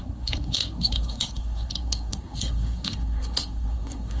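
AA alkaline batteries being pushed into the plastic battery holder of a small circuit board: a run of sharp clicks and plastic rattles, the loudest about a second in, one and a half seconds in, and three and a half seconds in.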